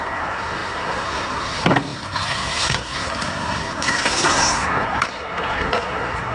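BMX bike rolling on concrete with a steady rolling noise, broken by several sharp knocks and clacks of the bike's wheels and frame hitting the ground; the loudest comes about one and a half seconds in.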